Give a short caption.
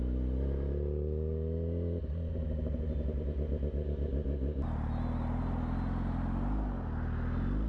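Kawasaki sportbike's engine pulling away from a stop and accelerating hard up through the gears, the revs climbing and dropping back at each upshift, with wind rushing past as speed builds.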